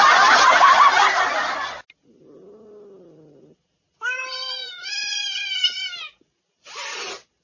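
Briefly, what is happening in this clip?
Cats calling.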